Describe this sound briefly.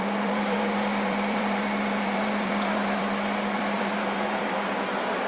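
Steady whirring hum of a stationary Siemens C651 metro train's air-conditioning and auxiliary equipment heard from the platform.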